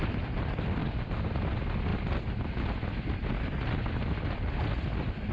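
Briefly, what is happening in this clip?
Passenger train running fast, heard from an open carriage window: a steady rush of wind buffeting the microphone over the low rumble of the carriages on the track.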